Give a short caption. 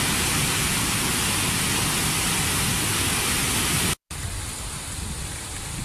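Floodwater rushing through the dam's open spillway gates: a steady rushing noise.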